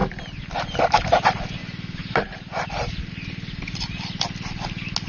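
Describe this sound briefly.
Large knife cutting a scaled fish into steaks on a wooden chopping board: stretches of crunching as the blade cuts through the scaly skin, broken by several sharp knocks of the blade striking the board.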